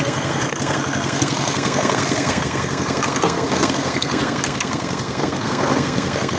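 Many fish thrashing and splashing in a net drawn tight in shallow water, with short sharp splashes over a constant wash. A small engine runs steadily underneath.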